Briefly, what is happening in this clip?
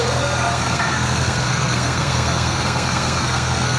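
The engine driving the winch of a small drop-hammer pile rig runs steadily as the hammer weight is hoisted up the mast and lowered. Its low hum strengthens and eases off several times as the load on the winch changes. No hammer blows are heard.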